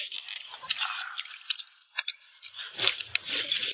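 A person slurping tomato-and-egg soup straight from a bowl, with a few light clinks of a metal ladle against the bowls.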